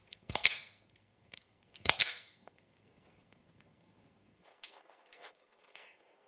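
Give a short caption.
Hand wire strippers closing on two-conductor speaker wire to cut and strip its ends.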